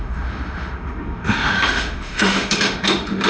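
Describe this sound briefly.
A wrench clinking and knocking against the bolt and metal bracket of a rod-holder mount as it is tightened, in irregular clusters of sharp metallic clicks.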